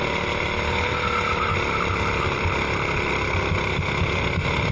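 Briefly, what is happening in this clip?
Racing kart engine heard from on board, running hard at speed, its pitch dipping and climbing again several times as the driver lifts off for corners and gets back on the throttle.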